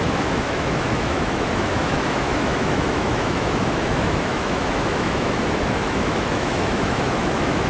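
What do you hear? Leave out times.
Heavy ocean surf breaking over rocks: a steady rush of foaming white water.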